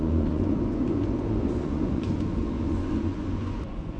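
Steady low rumble with no speech, the kind of mixed background noise picked up by a camera carried through a large store.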